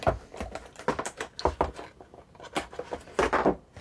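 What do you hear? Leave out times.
A thin card box being slit open and handled close up: irregular clicks, taps and rustles of card as the flap is opened and a plastic-wrapped paper pad is slid out.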